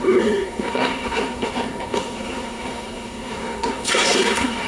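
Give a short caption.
Red wine being sipped from a glass during a tasting.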